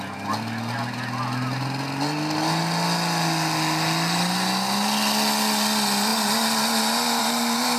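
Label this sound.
diesel truck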